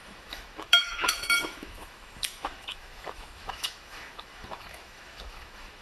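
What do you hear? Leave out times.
Close-miked chewing and mouth sounds of a man eating rice and curry, with small irregular clicks.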